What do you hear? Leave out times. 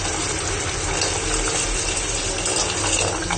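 Hot water poured in a steady stream into a pan of thick fish curry gravy.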